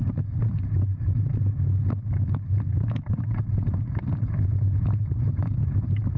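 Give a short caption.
Steady loud low rumble of wind buffeting and trail vibration on a camera carried on a bike riding a dirt trail, with scattered short knocks and rattles from bumps.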